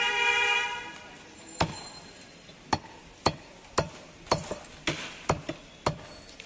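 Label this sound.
meat cleaver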